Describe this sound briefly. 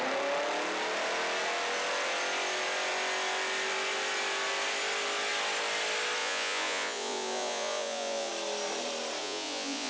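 Supercharged LSX 376-B15 V8 in a C6 Corvette making a full-throttle pull on a chassis dyno.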